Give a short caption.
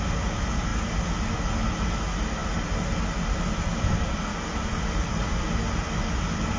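Nakamura-Tome TW-20 CNC twin-spindle lathe running: a steady machine hum and low rumble with a thin steady high tone.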